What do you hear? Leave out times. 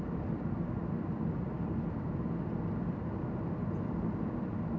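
Steady road and tyre noise inside a Toyota Prius V cabin cruising at about 42 mph.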